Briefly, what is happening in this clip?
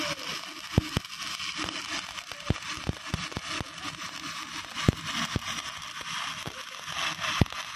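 Stick welding arc with an E6013 electrode, crackling steadily as a fill pass is laid on a carbon steel pipe-to-flange joint: a dense, even crackle of many fine pops, mostly in the upper range.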